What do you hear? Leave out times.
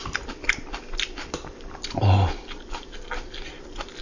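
Close-miked eating: biting, chewing and crunching of fresh kimchi and green onion, with spoonfuls of beef-head soup.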